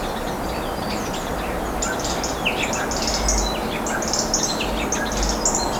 Rue Michaulane, Précy-sur-Oise, France - Bird ambiance at noon
Backyard bird ambiance at noon.
(Zoom H5 + Rode M5 MP)
France métropolitaine, France, 10 January 2022